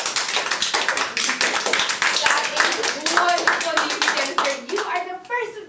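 A few people clapping their hands, with voices talking over the claps; the clapping thins out and stops about five seconds in.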